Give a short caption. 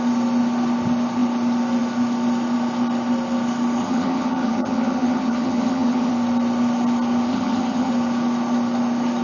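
Wood lathe running at a steady speed with a steady motor hum and whine while a paper towel wipes the spinning blank.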